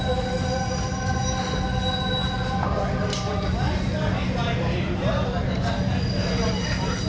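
Freight train wheels squealing on the rails: several steady high-pitched tones over a deep, continuous rumble, the squeal breaking up about two and a half seconds in while people talk.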